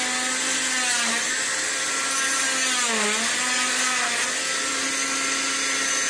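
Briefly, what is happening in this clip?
Oscillating cast saw cutting through a lower-leg cast, with its dust-extraction vacuum running.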